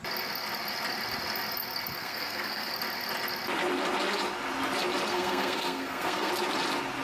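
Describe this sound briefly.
Drill press running with a step drill bit boring through a metal plate held in a vise.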